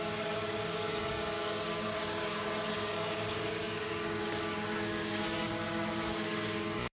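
DJI Mavic Pro quadcopter's propellers buzzing steadily, an even multi-tone hum over a strong hiss. The sound cuts out abruptly near the end.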